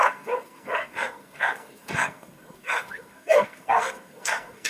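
Kelpie barking repeatedly at sheep penned in the yards, about a dozen short, sharp barks at roughly two or three a second.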